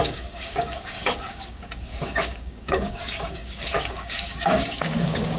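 A silicone spatula stirring thick, melting cheese sauce in a nonstick pan: soft, irregular scraping strokes against the pan, the loudest just before a steady low hum takes over near the end.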